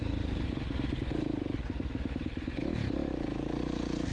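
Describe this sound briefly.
Enduro dirt bike engine pulling along a tight wooded trail, the throttle opened and shut again and again so the revs keep rising and dropping.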